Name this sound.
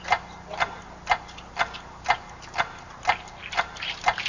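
ticking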